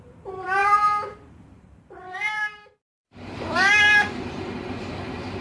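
Black-and-white domestic cat meowing three times, short drawn-out calls about a second apart, the third the loudest.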